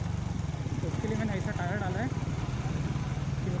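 Bajaj Pulsar 135's single-cylinder engine running steadily at low speed as the motorcycle rolls slowly over a dirt road shoulder.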